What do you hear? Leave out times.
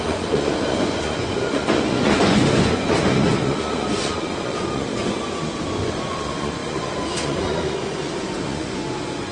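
London Underground 1992 stock Central Line train heard from inside the carriage while it runs on open track: a steady rumble of wheels on rails with several sharp clacks over rail joints. A thin whine slowly falls in pitch throughout.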